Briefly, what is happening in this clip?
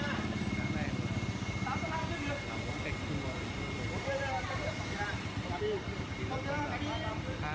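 Air hoses bubbling water hard in live-fish holding tubs, a steady churning that keeps the fish oxygenated.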